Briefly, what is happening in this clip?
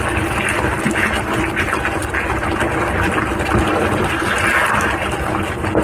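Thick tomato chutney simmering in a non-stick pan, bubbling and sputtering as a wooden spatula stirs through it, with small clicks and scrapes from the stirring.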